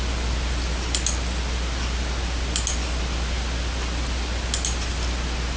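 Three computer mouse button clicks, each a quick double tick of press and release, spaced about one and a half to two seconds apart, as styles are selected in the software. Otherwise near silence: faint room hum.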